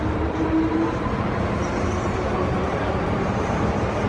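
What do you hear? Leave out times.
A metro train running, heard from inside the carriage: a steady rumble and rush of wheels on the track, with faint whining tones that slowly shift in pitch.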